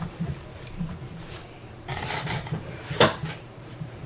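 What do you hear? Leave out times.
Foil trading-card pack wrappers being torn open and crinkled by hand.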